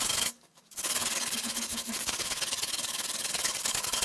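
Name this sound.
hand sanding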